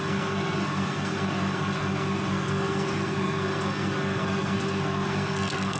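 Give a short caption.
Steady electrical hum of laboratory machinery.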